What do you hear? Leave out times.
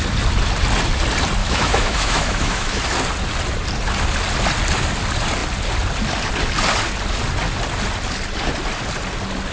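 Water rushing and splashing along the hull of a Melonseed sailing skiff under way, with wind buffeting the microphone.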